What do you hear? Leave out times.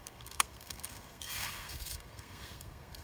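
Scattered small clicks and crackles.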